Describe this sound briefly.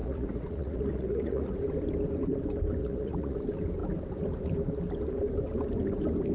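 Aquarium water bubbling and gurgling steadily, a low churning sound with small crackles and no pauses.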